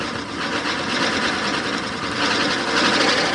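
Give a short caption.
Chakri ground-spinner firecracker burning as it spins on a fidget spinner, giving a loud rough hiss that surges and dips.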